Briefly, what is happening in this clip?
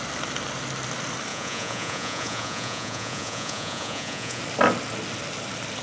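Minced meat sizzling steadily as it fries in a pan.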